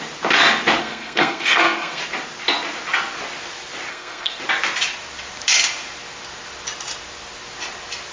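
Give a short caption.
Metal clanks, knocks and scrapes of an in-tank fuel pump assembly on its metal flange plate being worked down through the fuel tank's opening and seated over the mounting studs. The knocks come in a busy cluster.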